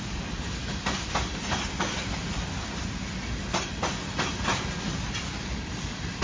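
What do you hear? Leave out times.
Freight train of loaded covered hopper cars rolling past, with steel wheels clacking over rail joints against a steady low rumble.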